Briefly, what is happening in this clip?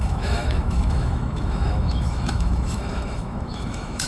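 Outdoor background sound.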